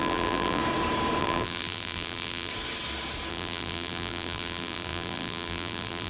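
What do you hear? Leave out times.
Sandblast cabinet gun blasting abrasive onto a rusty steel bracket, a steady hiss.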